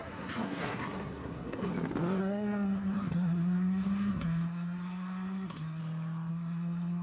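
Rally car driving hard past, the engine note held high and then breaking and dropping a few times as it changes gear and pulls away.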